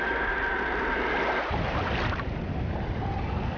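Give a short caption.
Steady roar of rushing water from Multnomah Falls.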